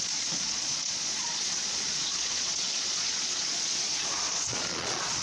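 Diced vegetables frying in oil in an aluminium pot, a steady sizzling hiss with small scattered pops and crackles. There is a brief louder burst of noise about four and a half seconds in.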